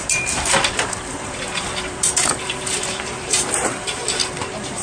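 Scattered scrapes and clicks of hands and tools working gravelly soil around a plastic drain box, over a faint steady hum.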